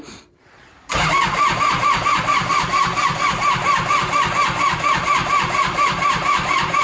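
Kubota L4310 tractor's four-cylinder diesel engine cranked by its electric starter in the cold, straight after the glow plugs were heated. It starts turning over suddenly about a second in, with an even rhythmic beat of about six compressions a second, and does not catch.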